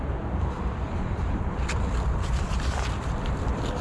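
Steady low outdoor rumble with faint rustling as a fig tree's root ball and potting soil are handled in a plastic pot, and one light click about two seconds in.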